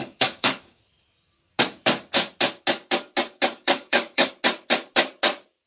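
Small hammer striking a wooden drawer bottom, knocking down the bottom panels and center support. Three quick blows, a pause of about a second, then a steady run of about sixteen blows at roughly four a second.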